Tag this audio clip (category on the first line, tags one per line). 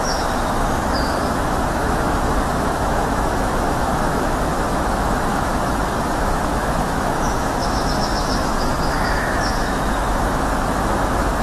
Soundscapes > Nature
modified-soundscape
nature
phenological-recording
sound-installation
weather-data